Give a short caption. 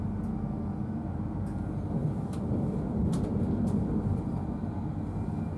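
Inside an InterCity 225 passenger coach at speed: steady rumble of steel wheels on rail with a low hum. A brief run of clicks and knocks.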